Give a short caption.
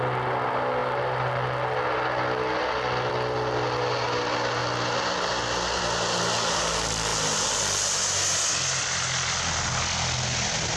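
Antonov An-22 Antei's four Kuznetsov NK-12MA turboprops with contra-rotating propellers, landing: a loud propeller drone whose pitch falls as the aircraft passes.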